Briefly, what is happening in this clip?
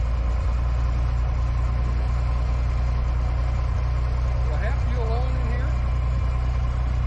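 Cessna 175's piston engine and propeller running steadily during a ground run, heard from inside the cabin as a loud, even drone. The run is to circulate leak-detector dye through the oil so the leaks show up.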